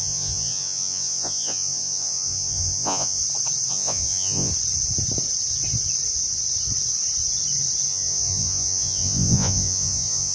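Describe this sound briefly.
Steady, high-pitched chorus of insects.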